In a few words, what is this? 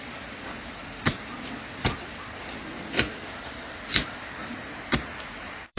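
taps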